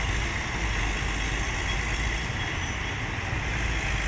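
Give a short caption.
Caterpillar crawler excavator's diesel engine running steadily as the machine tracks over a sand pile.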